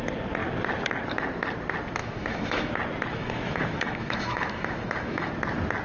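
Ringside spectators clapping in a steady rhythm, about three claps a second, as the terriers are gaited around the ring.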